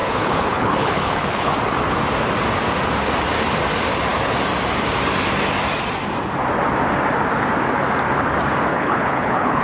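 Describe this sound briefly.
Steady city road traffic: cars, vans and a truck passing, with tyres hissing on a wet road.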